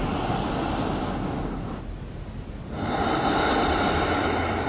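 A woman breathing slowly and audibly: a breath of about two seconds, then a louder one starting about three seconds in.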